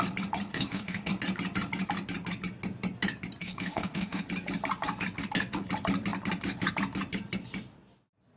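Two eggs being beaten briskly in a bowl, the utensil clicking against its sides about six times a second over a steady low hum. The beating stops about seven and a half seconds in.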